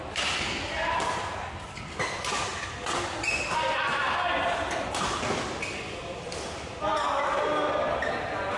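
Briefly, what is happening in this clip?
Badminton rackets striking a shuttlecock in a doubles rally: a few sharp, echoing hits, under players' voices and calls, which are the loudest sound, in a large hall.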